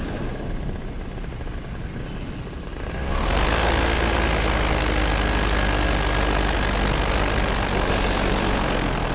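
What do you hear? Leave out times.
Paramotor engine and propeller running in flight.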